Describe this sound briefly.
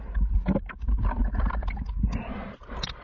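Muffled underwater water noise around a submerged camera.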